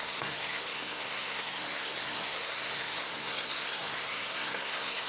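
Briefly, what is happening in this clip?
Chicken wings sizzling steadily in a frying pan as the spicy adobo-style sauce cooks down, with a few sharp clicks of a metal spoon against the pan as they are stirred.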